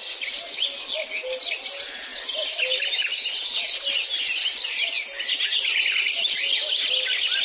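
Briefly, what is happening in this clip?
Many wild birds singing and calling at once in a dense chorus of high chirps and trills, with lower notes repeating underneath.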